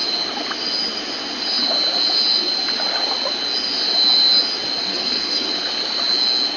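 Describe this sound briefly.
Shallow stream water running and splashing as a person wades through it, with a few faint knocks of feet on stones.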